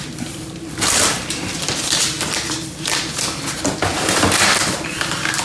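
Paper and cardboard rustling and scraping as items are handled and lifted out of a cardboard box, in several short bursts, the loudest a little over four and a half seconds in.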